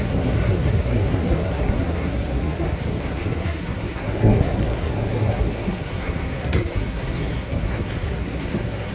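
Thunder rumbling continuously, low and rolling, swelling louder about halfway through.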